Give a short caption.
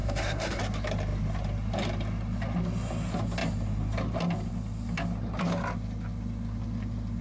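Backhoe loader's diesel engine running steadily under load while its rear bucket digs a trench in dry earth. Sudden knocks and scrapes come several times as the bucket works the soil.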